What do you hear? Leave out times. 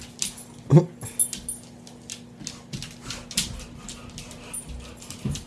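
A kuvasz puppy and a husky-Akita dog play-wrestling on a hardwood floor: scattered scuffles and clicks, with a few brief dog vocalizations.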